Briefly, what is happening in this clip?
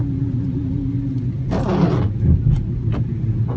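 Steady low rumble of a car's engine and tyres on a wet road, heard from inside the cabin.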